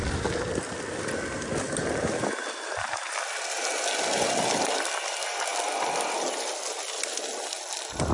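Wind buffeting an outdoor microphone over a steady rushing noise. The low rumble of the gusts drops away about two seconds in and returns near the end.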